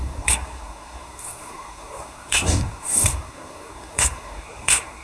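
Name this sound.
click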